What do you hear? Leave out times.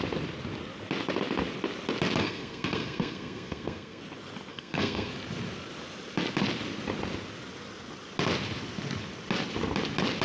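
Aerial fireworks display going off continuously.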